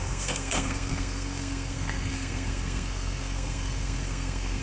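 JCB 3DX backhoe loader's diesel engine running steadily while the backhoe arm digs. A couple of sharp knocks come under a second in.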